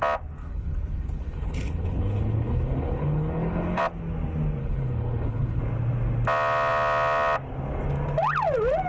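Police patrol car in pursuit: its engine accelerates, rising and then falling in pitch. A steady horn blast about a second long sounds near 7 s, and in the last second the siren starts wailing in rising and falling sweeps, the signal for the car ahead to pull over.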